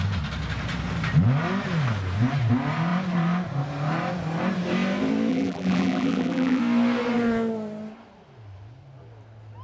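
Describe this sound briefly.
Two rally car engines, one after the other, driven hard on gravel. Each revs up and down through gear changes and lifts and is loudest as the car passes close.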